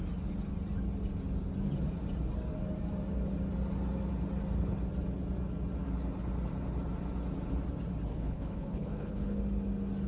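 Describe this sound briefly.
Inside a moving 2004 Mercedes-Benz O500LE bus: steady engine and road rumble.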